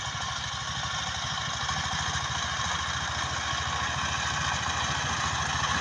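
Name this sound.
power tiller engine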